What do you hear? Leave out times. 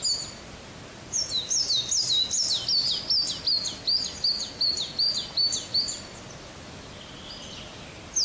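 Forest songbirds singing.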